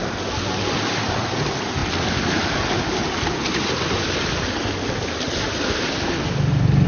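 Wind buffeting the microphone over small waves washing onto a pebbly lakeshore. Near the end a louder, steady low hum comes in.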